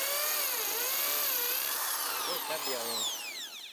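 A Reaim 500 W corded hammer drill is running in hammer mode, boring into a masonry wall with a masonry bit. Its motor pitch dips and recovers under load. Near the end the trigger is released and the motor winds down with a falling whine.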